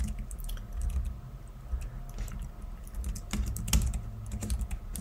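Typing on a computer keyboard: quiet, irregularly spaced key clicks.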